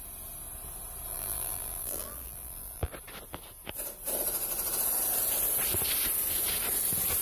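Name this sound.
car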